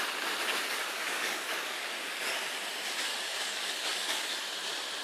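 Steady rushing splash of a public fountain: a tall jet and a ring of small spouts pouring over the basin rim into the water.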